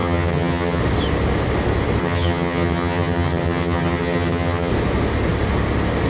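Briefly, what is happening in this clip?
Rheem central air conditioner's outdoor condenser unit running: a steady rush of air from the fan over a constant low hum.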